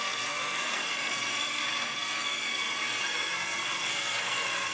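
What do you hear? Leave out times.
TackLife 4-inch corded mini circular saw with a 24-tooth blade cutting a long line through plywood: a steady, high motor whine over the noise of the blade in the wood.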